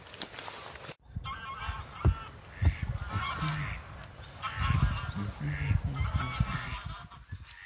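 Geese honking over and over, the calls starting about half a second in, with low gusty wind rumble on the microphone underneath.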